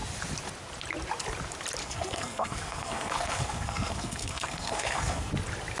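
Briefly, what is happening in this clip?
Canoe on the water.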